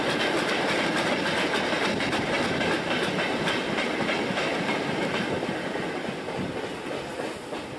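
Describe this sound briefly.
A diesel locomotive hauling a train of freight wagons passes close by with its engine running.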